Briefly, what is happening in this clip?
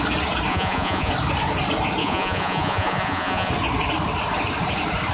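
Muddy floodwater of a river in spate rushing across a submerged concrete causeway and pouring off its edge, a steady, unbroken rush of water.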